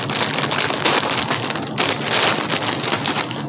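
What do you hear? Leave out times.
Packaging crinkling and rustling in the hands as a plush toy is unwrapped.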